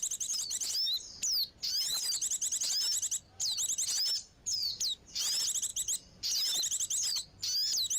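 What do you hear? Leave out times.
Lure recording of small songbird calls.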